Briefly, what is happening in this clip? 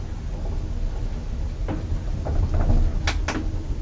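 ASEA elevator, modernised by Hissen AB, travelling in its shaft.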